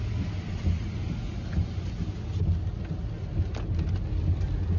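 Low road rumble of a car driving, heard from inside the cabin, with uneven small thumps and bumps.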